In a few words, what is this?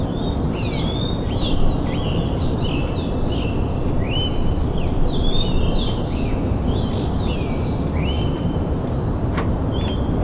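birds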